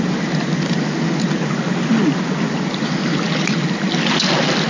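Steady wash of open water and breeze, with two light, sharp clicks near the end from fishing tackle being handled.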